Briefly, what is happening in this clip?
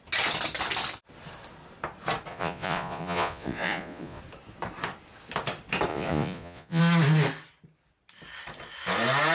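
A handheld power drill driving screws into a round electrical box on a plywood ceiling: several runs of the motor.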